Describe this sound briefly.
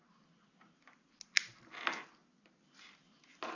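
Side cutters snipping through an RC car ESC's insulated wires.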